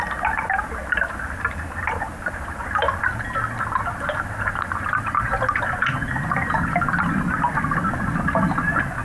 not so deep in the pond - you can hear the chimes outside and steps of people on the bridge